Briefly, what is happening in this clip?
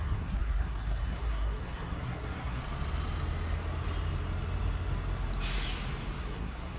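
Car driving slowly through a parking garage, heard from inside the cabin: a steady low engine and road rumble.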